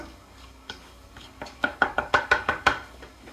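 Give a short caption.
A knife chopping on a cutting board: a few single chops.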